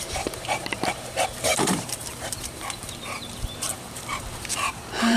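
Excited dog making short whimpers and yips, with a louder, low drawn-out whine near the end.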